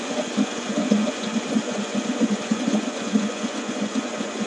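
Several plastic fidget spinners spinning on a wooden tabletop, their ball bearings giving a steady low whirr.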